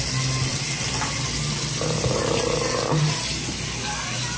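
Bathroom sink faucet running steadily into the basin, with a short knock near the end.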